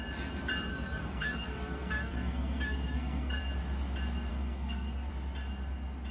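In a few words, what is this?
train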